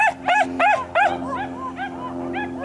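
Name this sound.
dog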